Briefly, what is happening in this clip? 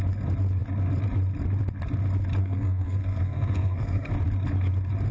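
Steady low rumble picked up by a GoPro Hero 2 mounted on a bicycle's seat post while riding: wind and road vibration on the camera, with motor traffic close behind.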